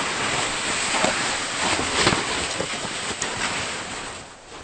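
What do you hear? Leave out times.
A loaded plastic sled dragged over snow.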